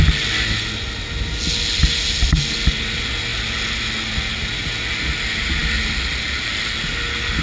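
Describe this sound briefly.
Radio-controlled helicopter flying aerobatics, its rotor and motor giving a steady whir.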